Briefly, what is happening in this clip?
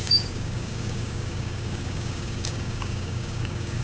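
Steady low electrical hum over room noise.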